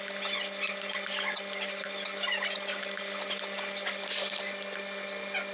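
Graphite pencil tip tapping and scratching on drawing paper, a faint run of irregular small clicks as dots are stippled in, over a steady low electrical hum.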